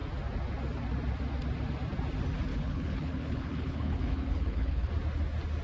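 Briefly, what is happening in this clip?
2002 Audi S4's twin-turbo V6 running as the car rolls along at low speed, a steady low rumble with road and wind noise, picked up from low on the car's side.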